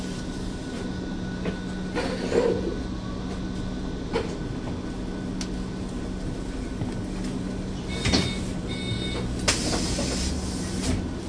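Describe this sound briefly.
Berkhof Premier AT 18 articulated trolleybus standing at a stop with a steady low hum.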